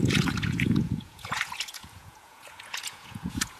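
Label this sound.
water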